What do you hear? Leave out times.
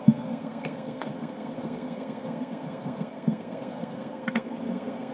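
Kitchen utensils knocking and clicking now and then on a granite countertop, a knife and a rolling pin used on dough, over a steady low hum.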